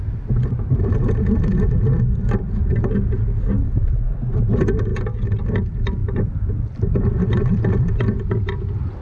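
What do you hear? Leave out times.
Wind buffeting a camera microphone: a loud, steady low rumble.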